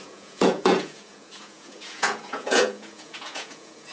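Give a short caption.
Cookware clattering as steamed couscous is moved from the cooking pot into a metal basin.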